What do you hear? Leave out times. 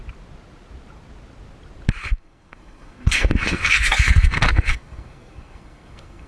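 A sharp knock.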